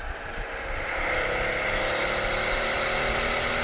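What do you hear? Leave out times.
Mercedes-Benz SL65 AMG twin-turbo V12 pulling under acceleration, heard from inside the cabin over steady road noise.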